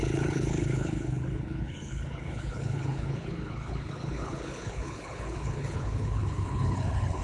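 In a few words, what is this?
engine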